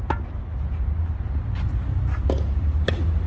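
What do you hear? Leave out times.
Tennis balls struck by racquets and bouncing on the court in singles play: a run of sharp pops.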